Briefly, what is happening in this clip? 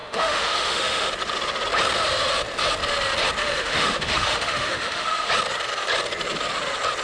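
Radio-controlled car driven hard.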